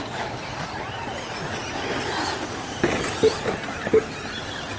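Radio-controlled off-road cars running on a dirt track, motors and tyres on loose dirt, with a few sharp knocks about three to four seconds in.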